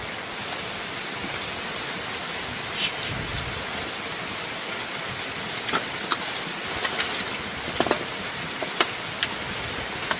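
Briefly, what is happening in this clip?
Water trickling and splashing steadily, with many small scattered clicks and taps throughout.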